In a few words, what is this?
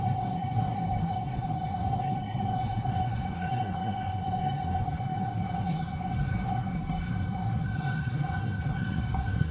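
crossing bell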